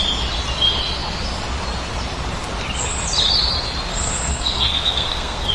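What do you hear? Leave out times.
Small birds chirping in short, high calls scattered throughout, over a steady low outdoor rumble.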